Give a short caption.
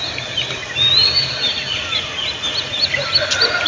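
Many small birds chirping and twittering in a dawn chorus, high calls overlapping throughout.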